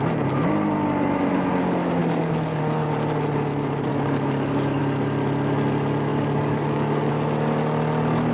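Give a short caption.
Yamaha motorcycle engine at speed on track, its pitch sinking and climbing several times as the rider rolls off into corners and accelerates out.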